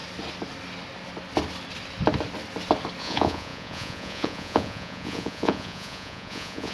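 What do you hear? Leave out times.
Gloved hand kneading and pressing minced-meat chapli kabab mixture in a steel bowl.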